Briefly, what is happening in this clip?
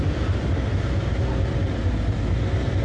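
Heavy diesel engines of dump trucks and a Caterpillar excavator running, a steady low rumble with a faint steady hum above it.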